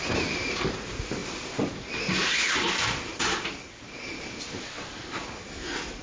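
Footsteps on a tiled floor, then a rushing swish and two sharp clicks about half a second apart, the clicks the loudest sounds.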